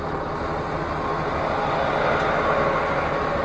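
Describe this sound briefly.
A semi truck passing close by.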